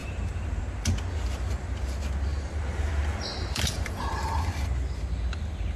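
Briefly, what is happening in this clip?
Scattered clicks and knocks of hand tools and engine parts being handled during water pump removal, over a steady low hum.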